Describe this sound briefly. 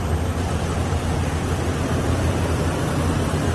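A Chevrolet Silverado 2500HD's 6.0L V8 flex-fuel engine idling steadily.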